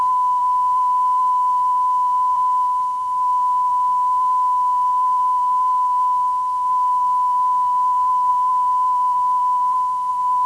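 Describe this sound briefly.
Broadcast test-card tone: one steady, unbroken sine tone at a single pitch, with a few brief dips in level.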